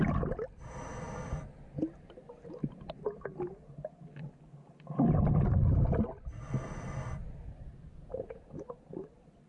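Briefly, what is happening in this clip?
A diver breathing underwater.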